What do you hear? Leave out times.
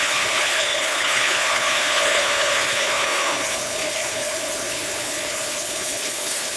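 Vacuum cleaner running steadily with a constant high whine over a rushing hiss as it sucks white powder out of a rug.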